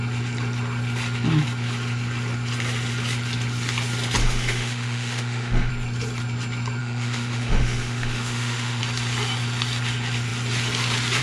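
Steady low electrical hum with a faint crackly hiss, broken by three soft thumps about a second and a half apart as the burger is handled and set down on its paper wrapper on a wooden table.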